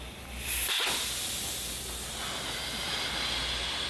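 Air escaping from a leather soccer ball's inner rubber bladder as a craft knife punctures it. There is a sharp burst of escaping air about a second in, then a steady hiss as the ball deflates.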